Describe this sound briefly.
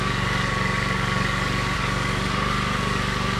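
A steady machine hum, like an engine or motor running evenly, with no change in pitch or level.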